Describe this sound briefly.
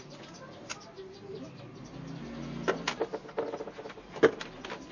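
Hand tools clicking, clinking and scraping on the steel parts of a child's bicycle as it is taken apart: a screwdriver on the chain-guard screws and a ring spanner on the brake nuts, with scattered sharp taps.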